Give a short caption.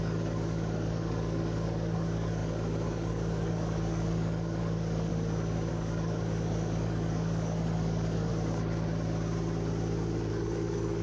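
Riverboat engine running steadily underway, a loud even drone with a deep hum, over water rushing along the hull.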